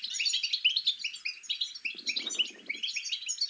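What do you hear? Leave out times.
European goldfinch chatter: a dense, fast, unbroken twittering of quick chirps and trills.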